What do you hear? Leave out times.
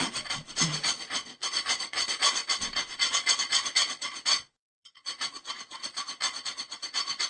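Small hand file rasping on the selector of a Tippmann M4 airsoft rifle, in rapid back-and-forth strokes. It is cutting clearance into the selector's detent cutaways so the part moves freely.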